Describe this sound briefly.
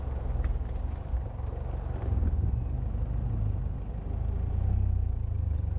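Mitsubishi Pajero's engine running at low speed under load as the 4x4 crawls off-road through brush, its rumble swelling and easing. Occasional sharp cracks of twigs and branches against the body.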